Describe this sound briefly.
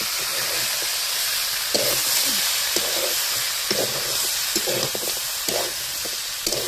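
Chicken curry with freshly added chopped tomatoes sizzling in a metal wok, a steady frying hiss.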